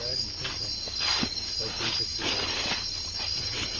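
Steady high-pitched chorus of night insects in tropical rainforest, with footsteps and leaves brushing as people push through the undergrowth.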